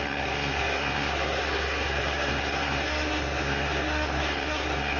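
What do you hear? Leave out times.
Cordless tire inflator's small piston compressor running steadily, a constant motor hum and whir, as it pumps up a flat motorcycle tyre.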